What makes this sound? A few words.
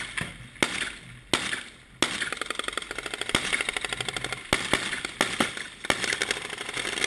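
helicopter, gunfire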